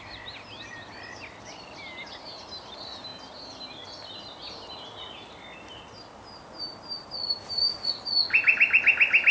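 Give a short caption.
Common nightingale singing in loud, separate phrases with pauses between them.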